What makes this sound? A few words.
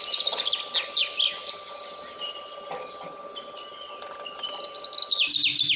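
bird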